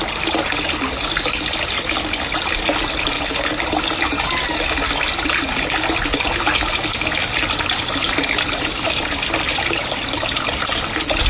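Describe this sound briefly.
A thin stream of water trickling steadily from a pipe into a garden pond.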